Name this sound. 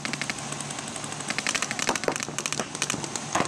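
paintball gun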